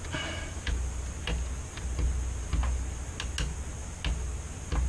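Irregular small clicks and taps, about one or two a second, as fingers work at the backlight lamp wire connectors on an LCD monitor's inverter board, trying to pull them loose. A low steady hum runs underneath.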